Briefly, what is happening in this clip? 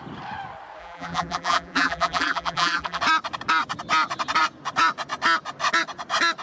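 A flock of common cranes calling.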